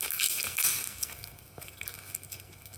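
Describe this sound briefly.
Thick slime being squeezed, pulled and pressed by hand, giving a run of sticky crackles and pops.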